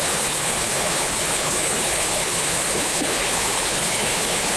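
Steady rush of a flowing river stream.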